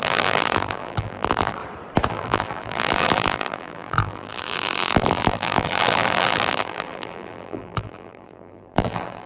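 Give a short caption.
Aerial fireworks going off in quick succession.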